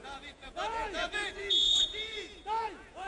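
Referee's whistle: one short, shrill blast about one and a half seconds in, signalling that the free kick can be taken, over voices shouting around the pitch.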